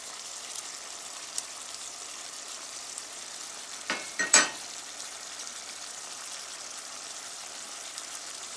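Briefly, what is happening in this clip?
A wooden spatula knocks a few times against a nonstick pan of pork and tomato over faint sizzling.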